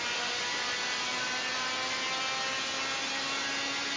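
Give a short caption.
Millington Diamond 2.5-litre four-cylinder race engine in a Ford Escort Mk2 running at full load on a chassis dyno during ECU mapping.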